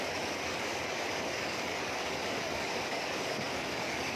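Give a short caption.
River water rushing over rocks and small rapids, a steady, even wash of noise.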